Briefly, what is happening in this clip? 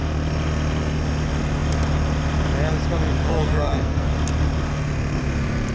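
Yamaha Kodiak ATV's single-cylinder engine running steadily while riding.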